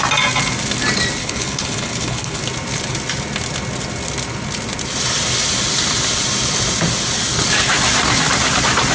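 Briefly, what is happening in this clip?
Fried rice sizzling in sesame oil in a 28 cm GreenPan ceramic non-stick frying pan on an induction cooktop, stirred and pressed with a black ladle that knocks against the pan now and then.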